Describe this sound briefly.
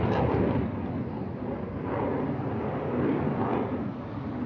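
Fixed-wing aircraft flying overhead.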